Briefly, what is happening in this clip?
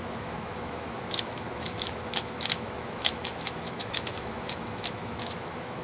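Xin Lexin stickerless 3x3 speed cube being turned fast by hand.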